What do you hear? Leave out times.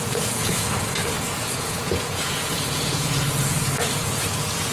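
Diced tofu sizzling steadily in a nonstick frying pan as it is stirred with a wooden spatula, with a few sharp clicks of the spatula against the pan.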